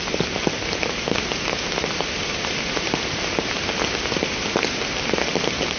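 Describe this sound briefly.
Steady rain: a constant hiss with many sharp, separate drops tapping on a surface.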